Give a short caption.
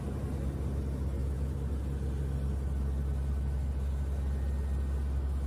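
Steady drone of a Lockheed WP-3D Orion's four Allison T56 turboprop engines and propellers, heard inside the cockpit.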